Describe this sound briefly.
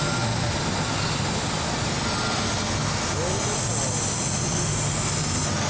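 Steady low machine rumble from a shaft-straightening rig.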